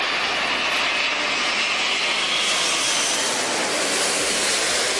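Four-engined jet airliner passing low overhead on its landing approach: loud, steady rushing jet noise.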